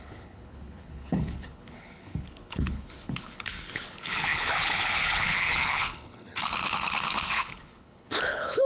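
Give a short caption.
Cordless impact driver driving a screw into a wooden joint.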